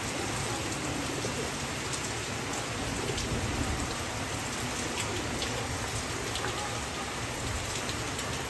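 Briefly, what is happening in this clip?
Steady rain pattering on wet concrete and puddles, with pigeons cooing softly now and then.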